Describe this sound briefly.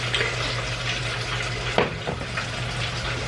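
Steady sizzle of food frying over a low hum.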